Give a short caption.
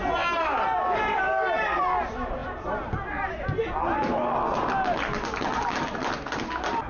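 Several men's voices calling and chattering over one another during play, with bursts of sharp clicks or claps in places.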